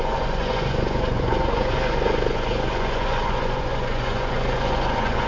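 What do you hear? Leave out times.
US Coast Guard MH-65 Dolphin helicopter hovering low over the water, its rotor and turbine running with a steady drone and a constant high whine.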